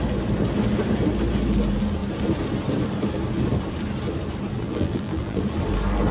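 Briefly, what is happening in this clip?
Diesel truck engine running steadily under way, heard inside the cab, over the hiss of heavy rain and tyres on a wet road.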